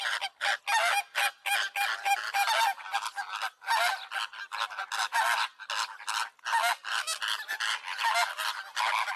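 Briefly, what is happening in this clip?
Small birds chirp faintly over an outdoor background.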